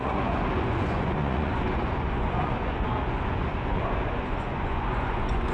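Railway station ambience: a steady wash of background noise with faint, indistinct voices.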